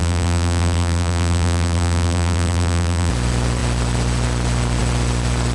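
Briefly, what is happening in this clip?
Steady electrical hum and static hiss from a faulty audio recording.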